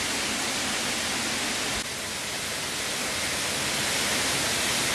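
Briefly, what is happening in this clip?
Shallow rocky stream running over stones, a steady rushing of water whose level shifts a few times.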